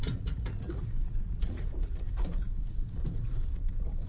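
Steady low drone of a small fishing boat's motor while trolling, with scattered clicks and knocks of fishing gear being handled in the aluminium boat.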